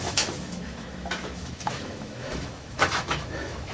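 Scattered soft knocks and scuffs from someone moving around and handling the camera in a small enclosed brick room, over a low steady rumble. A slightly louder cluster of knocks comes about three seconds in.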